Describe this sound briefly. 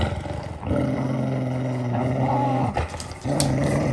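Rottweilers play-growling while tugging on a rope toy: long low growls, one after another with short breaks between them. Sharp clicks and scuffles are scattered through it.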